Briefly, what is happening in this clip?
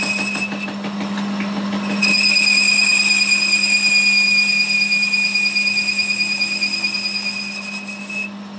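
Metal lathe running with a steady hum while a tool bit cuts the bore of a gear. Each cut gives a high, steady whistle. The whistle comes in three stretches.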